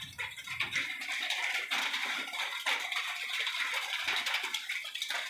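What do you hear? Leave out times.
Heavy rain falling, a dense hiss with a close patter of drops striking.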